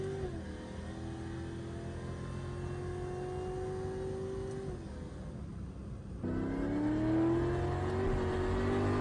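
Supercharged 4.6-litre V8 of a 2003 Mustang SVT Cobra accelerating hard, heard from inside the cabin. Its pitch climbs, dips at a gear change, then climbs again for several seconds and fades off. About two-thirds of the way in a louder run of climbing revs starts abruptly, and a man gives a brief exclamation near the end.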